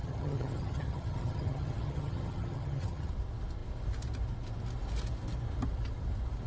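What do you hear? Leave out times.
Steady low rumble of an Airbus A400M's four TP400 turboprop engines heard inside the flight deck while the aircraft is on the ground after landing, with a few scattered light clicks.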